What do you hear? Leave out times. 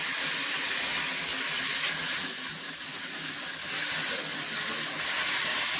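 Countertop blender running, its motor whirring and the blade churning a carbonated mix of Mountain Dew and sour candies.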